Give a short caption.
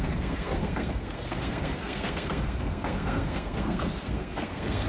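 Open-air railroad passenger coach rolling along the track, with a steady rumble and clickety-clack of the wheels.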